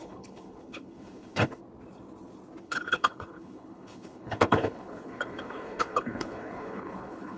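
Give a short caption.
Kitchen clatter of jarring hot cherry jam: a metal ladle clinking and scraping against an aluminium pot, a plastic funnel and glass jars, with glass jars knocked and set down on the counter.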